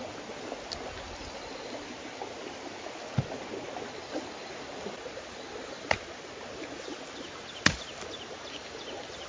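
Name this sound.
stream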